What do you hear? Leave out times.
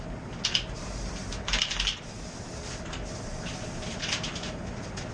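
Aerosol can of Rust-Oleum matte clear enamel in use.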